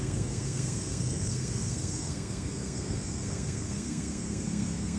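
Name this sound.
engine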